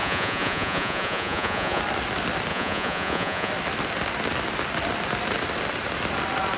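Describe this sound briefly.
Heavy rain falling steadily on paved ground: an even, dense hiss of drops splashing.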